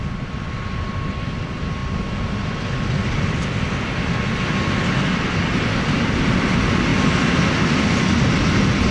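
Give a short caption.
Class 232 'Ludmilla' diesel locomotives hauling a full tank-wagon train.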